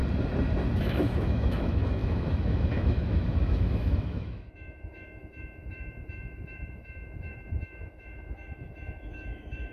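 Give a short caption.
Mixed freight cars of a manifest train rolling past: a steady heavy rumble and clatter of steel wheels on rail, with scattered sharp clicks.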